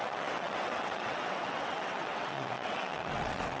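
Steady noise of a large stadium crowd during play, heard on the match broadcast.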